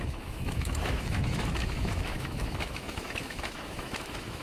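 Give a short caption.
Downhill mountain bike running fast over a dirt trail, its tyres on the ground and frame and chain rattling in a steady stream of sharp clicks, under a constant low rumble of wind on the camera's microphone.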